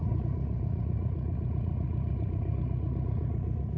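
BMW E30 318is's M42 1.8-litre four-cylinder engine idling steadily, heard at the tailpipe. The exhaust runs from the downpipe straight back to a turbo muffler with nothing in between, which makes it a bit loud.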